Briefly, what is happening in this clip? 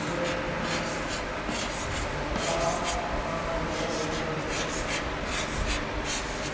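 Chalk scratching on a blackboard in a series of short, faint strokes as small ovals are drawn.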